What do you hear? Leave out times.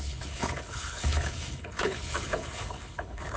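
Screwdriver turning the terminal screw of a Renogy Rover solar charge controller: faint scraping with a couple of light clicks, the screw spinning on without snugging down.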